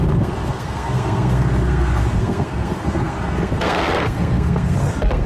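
Loud, low rumble of an airshow's gasoline-fuelled pyrotechnic wall of fire exploding, mixed with the drone of propeller aircraft engines. A brief sharper burst of noise comes about four seconds in.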